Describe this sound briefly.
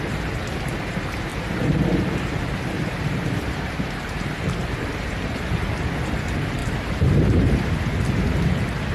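Heavy rain pouring steadily onto a thatched roof.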